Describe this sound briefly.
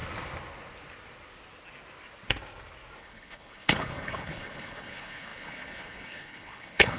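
Aerial firework shells bursting.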